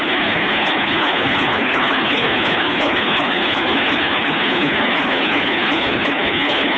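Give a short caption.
A 1993 Roland 706 six-colour sheet-fed offset printing press running: a loud, steady mechanical din.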